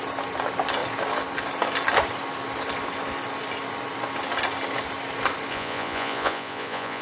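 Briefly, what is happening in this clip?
Sauce sizzling in a steel pan as fried chicken pieces are added and stirred in with a spatula.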